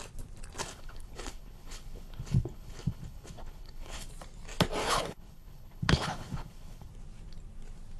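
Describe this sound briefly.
Close-up chewing and crunching of a noodle salad with raw greens, a dense run of irregular wet crunches and mouth clicks.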